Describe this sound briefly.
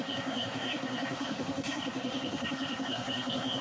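An engine or motor running steadily with a fast, even pulse.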